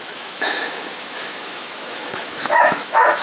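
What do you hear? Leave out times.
A dog in the background making a few short, separate noises.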